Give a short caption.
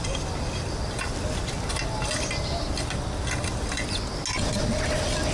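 Garden rake dragged through dry, stony soil: soft scraping with scattered small clicks of the tines against pebbles.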